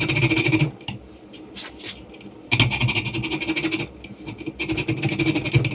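Small file being worked rapidly back and forth across the end of a brass rod held in a vise, cutting a little notch for a rubber band. A spell of fast strokes, a pause of nearly two seconds with a couple of light clicks, then a second, longer spell of filing about two and a half seconds in.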